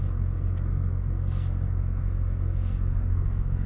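A 3.0L Duramax inline-six turbodiesel idling steadily, a low even hum heard from inside the truck's cab.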